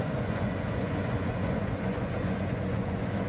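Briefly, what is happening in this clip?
Kubota DC-70 Plus combine harvester's diesel engine running steadily as the machine moves on its tracks.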